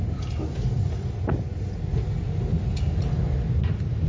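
Low, steady rumble of a car's engine and tyres heard from inside the cabin as it drives slowly, with a few brief ticks or creaks.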